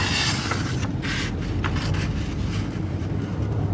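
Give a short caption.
Thin square origami paper being folded in half by hand and the crease pressed flat.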